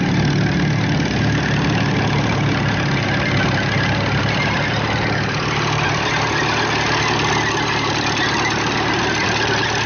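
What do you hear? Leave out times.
Old engine running steadily with a low hum.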